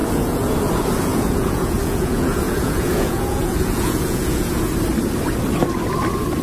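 Strong wind blowing steadily, a dense low rushing with a faint wavering tone running through it.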